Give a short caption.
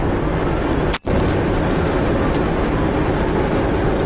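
Steady road, wind and engine noise inside a police patrol vehicle in a high-speed pursuit at about 120 mph, with a faint siren wailing up and down in the background.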